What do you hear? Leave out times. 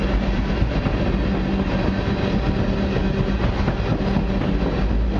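Tank cars of a long freight train rolling past, steel wheels on the rails making a steady rumble with a constant low hum.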